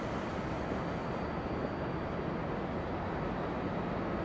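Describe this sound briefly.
Steady hum of city traffic: a constant wash of noise with no single vehicle or event standing out.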